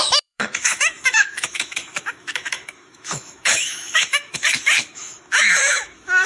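Babies laughing: a toddler's laugh cut off about half a second in, then an infant laughing hard in a long run of short, breathy belly-laugh bursts with some high squeals.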